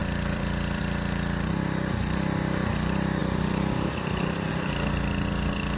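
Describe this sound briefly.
Pressure washer running steadily: a constant machine drone under the hiss of the water jet spraying the car's paintwork.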